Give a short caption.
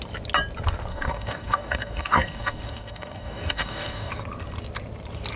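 Light, scattered clicks and clinks of chopsticks and a spoon against ceramic bowls and plates as food is scraped and moved between dishes.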